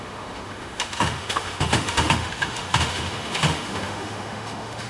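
Street traffic passing, including a pickup truck towing a travel trailer, with a run of loud clattering knocks and thumps lasting about three seconds before the steady traffic sound carries on.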